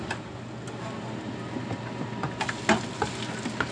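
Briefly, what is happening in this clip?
Pancake batter sizzling steadily as it fries in oil in a frying pan.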